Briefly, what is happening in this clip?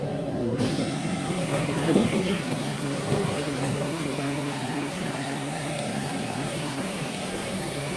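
Steady drone and hum of a stationary C151 train's air-conditioning and on-board equipment while it stands at a station with its doors open.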